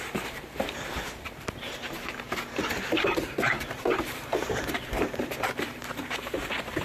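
Irish Wolfhound puppy's claws and paws tapping and scuffing on wooden deck boards as it moves about, in scattered light clicks.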